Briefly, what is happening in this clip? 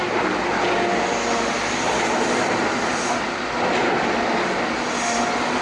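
Liebherr 918 wheeled excavator's diesel engine and hydraulics working steadily as it digs and swings its loaded bucket.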